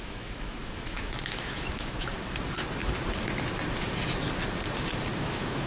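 Plastic Play-Doh cans and their snap-on lids being handled and opened: faint scattered clicks and light knocks of plastic.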